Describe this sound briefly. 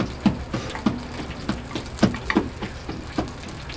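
Flatbread frying in hot oil in a large pan, a steady sizzle broken by many irregular sharp pops and crackles. Oil is ladled over the bread.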